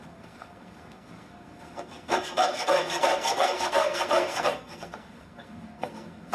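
Jeweler's saw cutting sheet silver in quick back-and-forth strokes. The sawing starts about two seconds in, stops about two seconds later, and starts again near the end.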